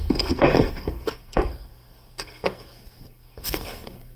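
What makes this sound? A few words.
sewing machine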